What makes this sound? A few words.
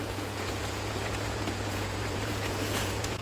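forest ambience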